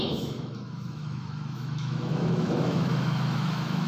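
A motor vehicle engine running, a steady low hum that grows louder in the second half.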